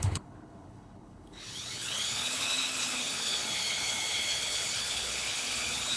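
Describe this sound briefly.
Ridgid cordless drill running faintly while boring a pilot hole into a wooden corner joint.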